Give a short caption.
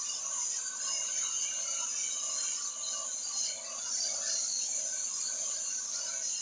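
Sandblasting gun blasting abrasive at a glass panel to etch it.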